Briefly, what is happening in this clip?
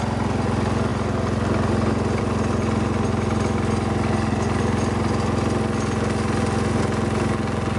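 A 1978 Wheel Horse C-141 garden tractor's Kohler K321 14 hp single-cylinder engine running steadily.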